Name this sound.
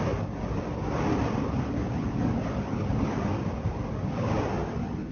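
fire poi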